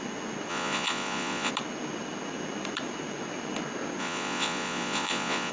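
Computer mouse clicking a few times, single sharp clicks spaced irregularly over near silence.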